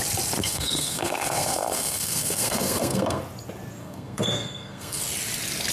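Kitchen clean-up clatter: dishes and utensils clicking and knocking over a steady hiss. It drops away about three seconds in and comes back with a sharp click about a second later.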